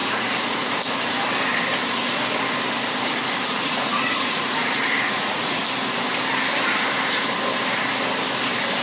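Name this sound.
rain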